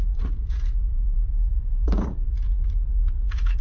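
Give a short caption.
Small metal breaker lug parts and a ratchet with a hex bit clinking and clicking as the lugs are unscrewed and lifted off a bolt-in breaker: scattered sharp metallic clinks over a loud, steady low rumble.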